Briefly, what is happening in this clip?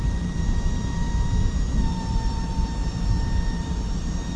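The tipper body's electric hydraulic pump running to raise the tipping bed of a Ford Transit tipper truck.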